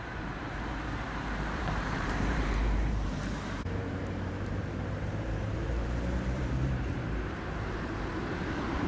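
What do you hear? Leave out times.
Road traffic: cars passing along the street.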